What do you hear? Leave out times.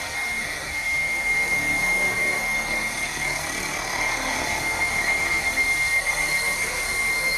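Electric 700-size RC helicopter hovering at low head speed (around 1100 rpm), with a steady high whine over the rotor's whoosh.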